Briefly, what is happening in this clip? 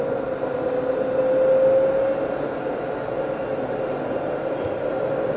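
Alstom Citadis tram running along grass-covered track, heard from the front cab.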